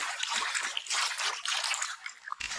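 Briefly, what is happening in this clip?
Water splashing and sloshing in irregular bouts, with short quieter pauses between them.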